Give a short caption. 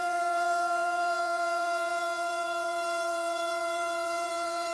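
RCX H1806 2400KV brushless motor driving an HQ 5x4 propeller on a thrust stand, run up to full throttle on a 3S battery.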